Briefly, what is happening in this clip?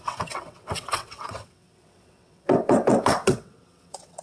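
Eggs being cracked into a glass mixing bowl.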